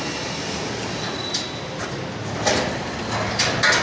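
Hinged metal storage door of a barbecue cart being handled and swung shut: a few light knocks and clicks over a steady background hum.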